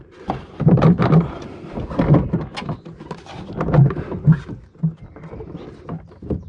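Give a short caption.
A Toyota GR Yaris's plastic air-filter box and rubber intake hose being handled and worked into place: irregular plastic knocks, clicks and scraping.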